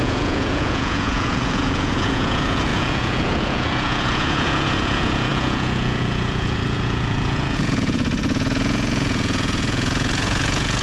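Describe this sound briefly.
KTM 520 dirt bike's single-cylinder four-stroke engine running steadily while under way, under a constant rushing noise.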